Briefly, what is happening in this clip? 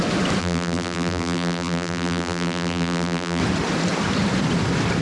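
Steady rushing of a small creek's running water, even and unbroken.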